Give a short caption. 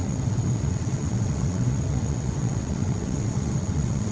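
Steady cabin drone of an ATR 72-500's Pratt & Whitney Canada PW127 turboprop engine and propeller in flight, heard from a seat beside the propeller: a loud, even low hum with a thin steady high whine over it.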